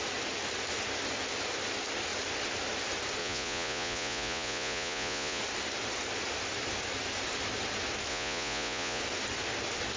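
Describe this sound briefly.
Heavy thunderstorm rain falling steadily, an even hiss.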